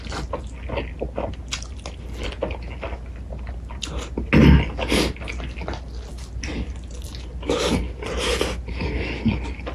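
Close-up chewing of a mouthful of orange chicken and rice, with many small wet clicks, and one louder knock about four seconds in.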